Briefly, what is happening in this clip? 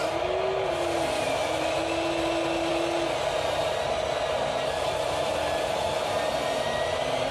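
Electric motors of a toy RC excavator whining as it digs sand and raises and swings its boom, the whine stepping up and down in pitch with each movement over a steady hum.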